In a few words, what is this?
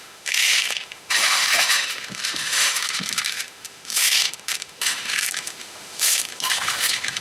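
clam shells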